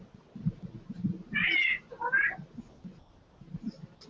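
Domestic cat meowing twice, a longer meow about one and a half seconds in, followed at once by a shorter one.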